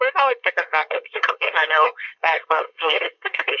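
Continuous speech, a voice talking without pause, with the thin, narrow sound of a telephone line.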